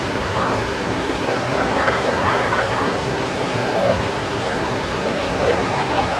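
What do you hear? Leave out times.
A small waterfall tumbling down rocks into a pool, a steady unbroken rush of water. Faint voices rise over it a couple of times.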